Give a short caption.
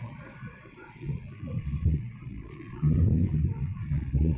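Irregular low rumbling and buffeting on a handheld microphone carried at walking pace, typical of wind and handling noise.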